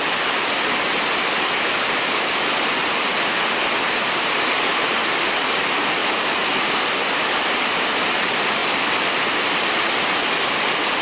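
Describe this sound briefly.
Whitewater rapids of a boulder-strewn river, rushing and churning in a steady roar of water.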